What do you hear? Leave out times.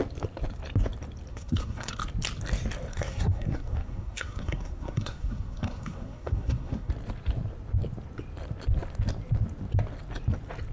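Close-miked eating sounds: a person biting into and chewing spicy fried chicken and rice, with many short crunches and wet mouth clicks.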